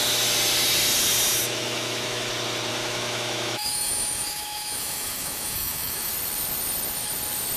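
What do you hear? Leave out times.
A belt grinder grinds a steel axe head with a loud steady hiss.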